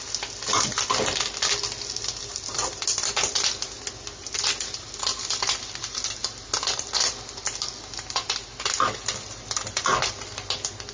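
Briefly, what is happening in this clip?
Bacon strips frying in a skillet, crackling and popping irregularly.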